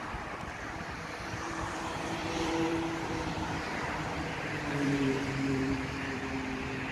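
Street traffic: motor vehicles going by, with an engine hum that comes up about a second in and sits lower in pitch in the second half, over a steady rumble of road noise.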